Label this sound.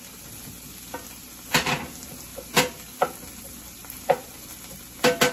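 frying pan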